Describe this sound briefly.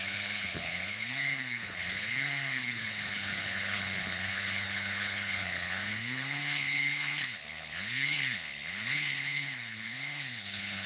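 Stihl MS880 two-stroke chainsaw cutting into a large tree trunk at full throttle. Its engine pitch sags under load in the cut and picks up again, over and over.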